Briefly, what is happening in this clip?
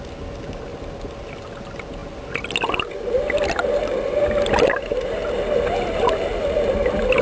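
Water gurgling and sloshing around a camera at and just under the sea surface, with irregular louder stretches of bubbling and splashing and a few sharp knocks.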